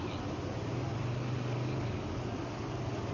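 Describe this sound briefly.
A large wok of samosas deep-frying in hot oil, a steady sizzle and bubble.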